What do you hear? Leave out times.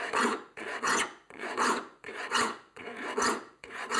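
Hand saw file rasping across the teeth of a 7-point crosscut handsaw held in a saw vise, sharpening it one gullet at a time.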